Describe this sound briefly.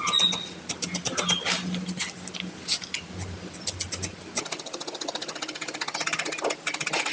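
Felting needle stabbing into wool over a foam pad.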